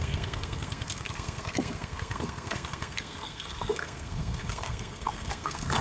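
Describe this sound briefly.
Water trickling and dripping from a wet cast net as it is hauled hand over hand out of the water into a wooden boat.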